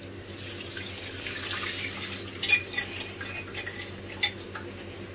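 Thin chocolate pudding batter of milk, cornflour and cocoa pouring from a glass bowl into a saucepan, followed by a wire whisk scraping and clinking against the glass bowl, with a few sharp clicks about two and a half seconds in.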